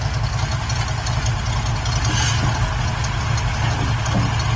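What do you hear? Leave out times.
Toyota Land Cruiser 60-series engine running at low speed as the truck is backed down off a car-hauler trailer and driven away, with a few faint knocks along the way.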